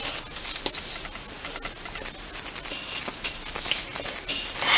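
Pencil scratching across paper in short, irregular strokes, with a louder stroke near the end.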